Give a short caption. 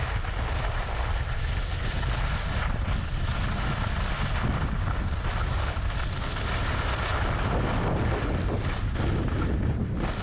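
Wind buffeting a moving camera's microphone during a ski descent, a steady rumble that swells and eases, with skis hissing and scraping over groomed snow.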